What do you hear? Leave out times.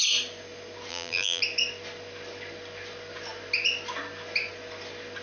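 European goldfinch singing.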